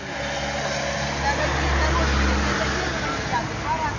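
A motor vehicle passing close by, its low engine hum building to a peak about two seconds in and then fading away.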